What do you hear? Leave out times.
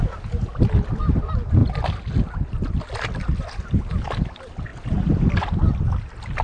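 Wind gusting over the microphone, with a rumble that rises and falls. Over it, short clicks and knocks come from water lapping and a baitcasting reel being cranked.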